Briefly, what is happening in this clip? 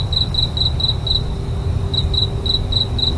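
Night-time cricket chirping.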